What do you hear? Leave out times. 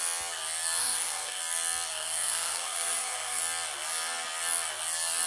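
Wahl professional pet clippers running steadily, their pitch dipping briefly several times as the blade works under tight mats in a long-haired cat's coat.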